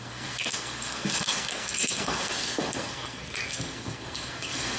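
Keys jingling in short bursts of light clinks, a few times over a few seconds, over a faint steady hum.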